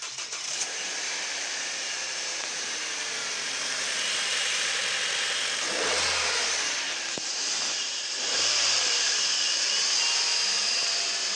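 Mahindra XUV500 2.2-litre engine running in a test. It is revved up briefly twice, about five and a half and eight and a half seconds in, and otherwise runs steadily, tested as good.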